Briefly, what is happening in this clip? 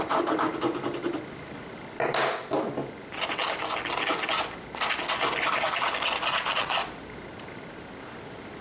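Green water-soluble crayon stick rubbed quickly back and forth on textured watercolour paper: scratchy scrubbing strokes in three long runs, with two sharp knocks between them.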